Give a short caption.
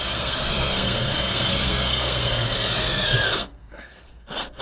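Cordless drill driving a self-tapping screw into the van's metal underbody near the fuel tank, to fix an earth strap. A brief blip of the trigger comes first.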